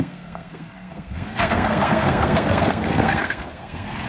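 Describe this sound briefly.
A car driving off fast on a gravel dirt road.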